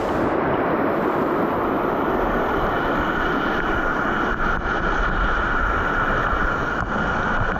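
Mountain stream rushing over rocks: a steady, loud rush of water.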